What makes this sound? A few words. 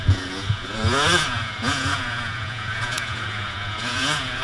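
dirt bike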